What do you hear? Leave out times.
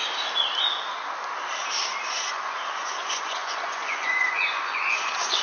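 Steady outdoor background hiss with small birds chirping now and then.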